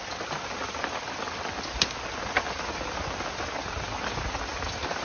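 Wood fire crackling and hissing under a pot of simmering water, with a few sharp pops, the loudest about one and a half seconds in.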